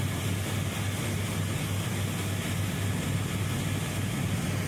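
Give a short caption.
Helicopter in flight, heard from inside the cabin: the rotor and turbine engine make a loud, steady low drone with a fast even pulsing from the blades.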